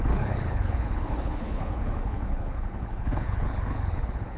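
Honda Sahara 300's single-cylinder engine running steadily at low road speed in slow city traffic, mixed with the noise of the surrounding cars and motorcycles.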